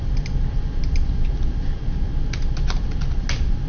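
Computer keyboard and mouse clicks: about ten separate, irregular clicks, the sharpest about three and a half seconds in, over a steady low hum.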